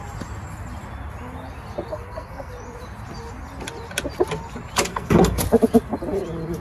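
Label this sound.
rooster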